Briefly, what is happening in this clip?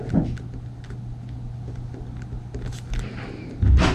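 Ballpoint pen writing on paper laid on a wooden table: faint scratching and small clicks of the pen.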